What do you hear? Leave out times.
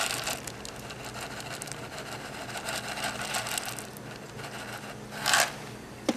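Steady low electrical hum of shop equipment. Over it come a few short noises of handling at the counter.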